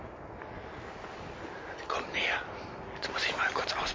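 A man whispering a few words close to the microphone, once about two seconds in and again near the end, over a quiet background.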